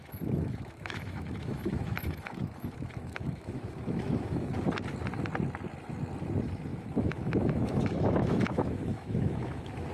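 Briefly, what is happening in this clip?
Mountain bike ridden over a rocky dirt trail: tyres crunching over loose gravel and the bike rattling and clattering over the bumps.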